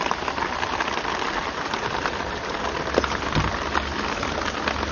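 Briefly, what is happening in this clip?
Steady rain falling, a continuous even hiss, with a few light clicks and taps scattered through it.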